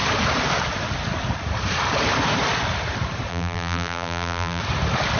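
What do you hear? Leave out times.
Small waves breaking and washing up onto a sandy beach.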